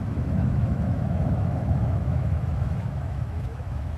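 Low rumble of a departing Boeing 737-800's jet engines climbing away in the distance after takeoff, swelling a little about a second or two in and then slowly easing off.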